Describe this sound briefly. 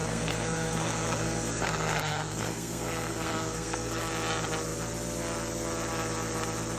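String trimmer running at a steady high speed, its head turned on edge and its line cutting grass along a concrete curb.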